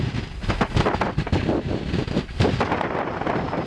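Heavy wind buffeting the microphone over the rumble of a small biplane landing, its engine at low power. The noise is irregular and gusty throughout.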